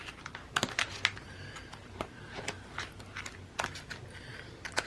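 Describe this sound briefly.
Clear plastic sleeve pages of a sticker-storage binder crinkling and rustling as they are flipped and sticker sheets are slid in and out, with scattered light clicks.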